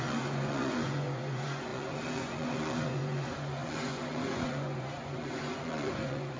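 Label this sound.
monster truck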